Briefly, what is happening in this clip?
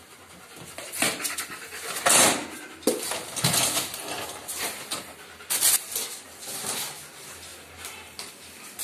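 Clinks, rattles and knocks from a new Voltas Beko DT88 countertop dishwasher's door, stainless steel tub and wire racks being handled as packing material is pulled out.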